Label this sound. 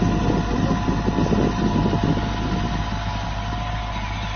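tractor engine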